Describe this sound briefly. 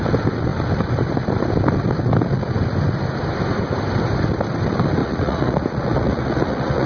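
Wind-driven rain and small debris hitting a car, heard from inside the car: a dense, steady rush of noise scattered with many small ticks.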